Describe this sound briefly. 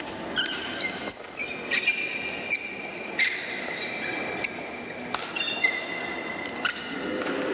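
Table tennis rally: the ball clicking sharply off bats and table in quick exchanges, mixed with short high squeaks of shoes on the wooden hall floor.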